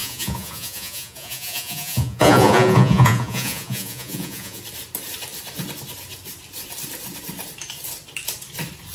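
Scrubbing and rubbing as a plastic baby bottle is washed with a brush at a stainless steel sink, in faint scattered strokes and clicks. About two seconds in comes a louder burst of sound lasting about a second.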